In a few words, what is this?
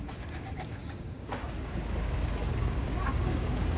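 pigeon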